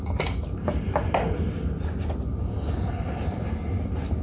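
Aluminum split-rim rings of an electric scooter wheel clinking and tapping against each other and the hub motor as the tyre assembly is handled: a cluster of sharp clinks in the first second and a half, then a few fainter taps, over a steady low hum.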